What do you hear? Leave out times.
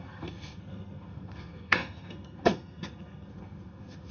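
Irregular knocks, clicks and scraping from hand work on a motorcycle's front wheel and fork.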